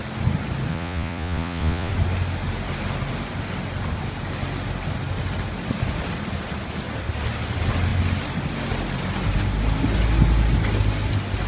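A small tour boat's engine running with a steady low hum under sloshing sea water and wind buffeting the microphone. The engine swells louder from about seven and a half seconds in.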